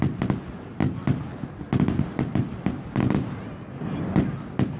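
Aerial fireworks shells bursting overhead in a rapid, irregular string of sharp bangs, about three a second, the loudest about four seconds in.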